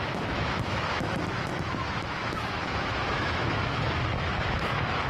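Aerial firework shells bursting in a dense, continuous display, with many sharp cracks scattered over a steady low booming din.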